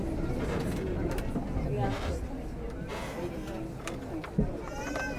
Gent, België - Tramway ride into the old city
Tram ride in the heart of the old city of Ghent. The vehicle is crowded. Very difficult to record (I had to do it three times) because of a good amount of infrabass. However, the route is interesting considering that the vehicle has difficulty with tight curves. Journey from Gravensteen to Van Nassaustraat.
Gent, Belgium, 16 February 2019, 18:45